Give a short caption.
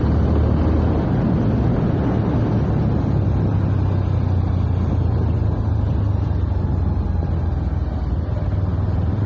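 Wind rushing over the microphone of a moving motorbike, with the bike's engine running underneath at a steady pace.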